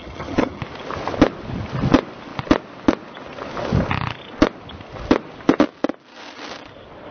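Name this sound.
fireworks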